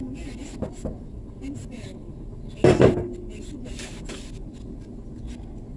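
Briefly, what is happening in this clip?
Kitchen dishes being moved and set down on a countertop.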